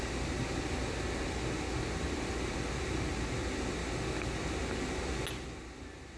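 A steady low hum, with a light metallic click about five and a half seconds in as the air inlet valve's machined piston is set down over its spring onto the cast-iron valve body. The hum fades away just after the click.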